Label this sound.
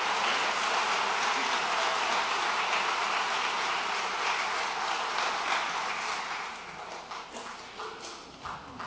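applause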